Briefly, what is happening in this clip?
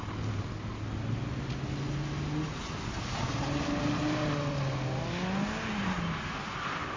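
Car engines revving hard as the cars slide around on wet pavement, the engine pitch swinging up and down again and again, with a hiss of tyres on the wet surface.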